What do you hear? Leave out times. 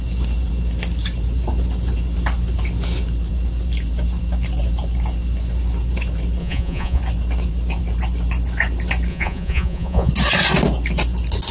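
Eating sounds: a metal spoon clinks and scrapes against a metal lunchbox tin while noodles are scooped up, with chewing.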